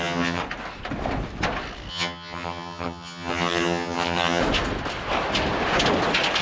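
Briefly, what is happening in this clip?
Scrap metal being unloaded by hand: sheet-metal panels and other pieces clanking and banging against each other and the truck bed as they are pulled out and dropped, a long run of knocks and clatters.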